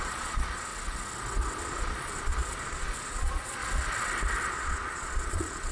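Walking footsteps heard as low, dull thumps about once a second, with a faint steady hiss behind them.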